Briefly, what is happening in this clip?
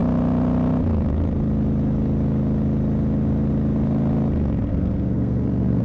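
Triumph Scrambler 1200 XC's parallel-twin engine heard from the rider's seat on the move.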